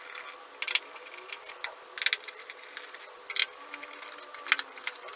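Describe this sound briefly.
Irregular small clicks and ticks of a Phillips screwdriver backing screws out of the plastic bottom plate of a 360 S7 robot vacuum, over a faint steady hum.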